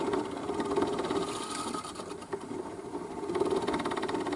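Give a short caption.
Spring-wound clockwork gramophone motor, built to look like a Garrard 30, running with its turntable turning: a steady, fast mechanical buzz from the gearing and spinning governor.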